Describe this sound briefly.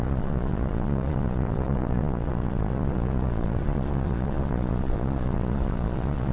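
Steady rush of wind buffeting an action camera's microphone during a road bike ride, with no pauses or separate events.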